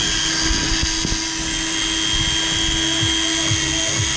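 Electric deep-drop fishing reel's motor whining steadily as it winches a heavy fish up slowly from deep water, with a few light knocks about a second in.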